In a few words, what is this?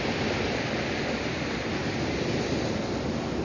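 ocean waves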